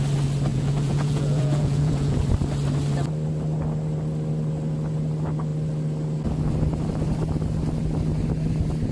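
Outboard motor of a wooden river longboat running steadily at cruising speed, with wind noise on the microphone.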